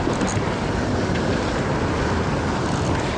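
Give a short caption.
Ocean surf washing over and around a rock ledge, with wind buffeting the microphone.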